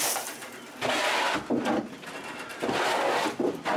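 Brush sweeping wood shavings and straw bedding across the wooden floor of a rabbit pen into a dustpan, in three rough strokes of under a second each.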